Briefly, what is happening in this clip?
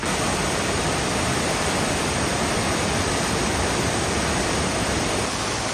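Floodwater overflowing a reservoir spillway: a loud, steady rush of churning, spraying water. Its tone changes abruptly several times as the shots cut from one view of the torrent to another.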